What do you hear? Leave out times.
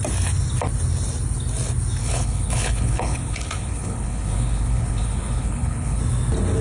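Chef's knife cutting kernels off a grilled corn cob.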